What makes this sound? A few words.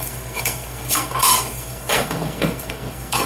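cabinet scraper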